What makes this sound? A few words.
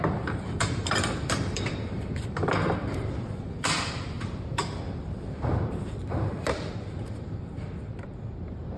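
TIG welder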